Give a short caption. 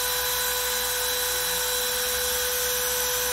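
Makita RT0701C trim router running as the spindle of a Carve King 2 CNC router while it carves MDF: a steady high-pitched motor whine over an even hiss.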